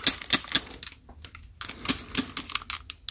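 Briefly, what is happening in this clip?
Rapid, irregular clicking and tapping in quick runs.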